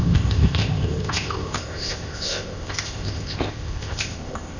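Close-up chewing of a piece of biryani chicken, with many short wet mouth clicks and smacks. A low steady hum runs underneath.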